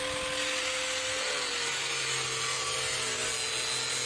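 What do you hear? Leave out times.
Angle grinder with a cutting disc running and slicing lengthwise through PVC pipe.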